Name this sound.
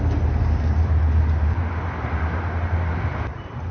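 engine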